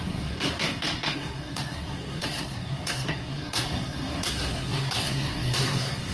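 Metal spatulas striking and scraping on a large flat iron griddle (tawa) as mashed brain masala sizzles: the clatter that gives taka tak its name. A quick run of four sharp metallic strikes about half a second in, then about one strike every two-thirds of a second.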